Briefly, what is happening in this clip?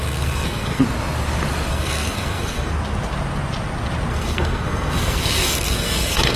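Steady low rumble of street traffic.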